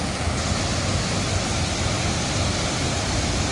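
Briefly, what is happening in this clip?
Waterfall's steady rush of falling water: an even, unbroken roar of noise with a heavy low rumble.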